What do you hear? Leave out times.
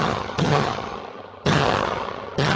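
Pistol gunfire in an indoor range: about ten sharp 9mm shots at uneven spacing, each with a long echoing tail. The first few come from the red-dot pistol being fired slowly in a group drill, and the later shots, after it has been set down, come from neighbouring lanes.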